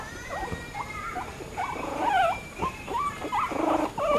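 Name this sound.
puppy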